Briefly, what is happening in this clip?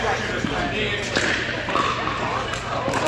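Pickleball paddles hitting plastic balls and balls bouncing on the court: scattered sharp hits from this and neighbouring courts, echoing in a large indoor hall, over background chatter and a steady low hum.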